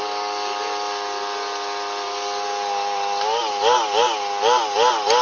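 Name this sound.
machine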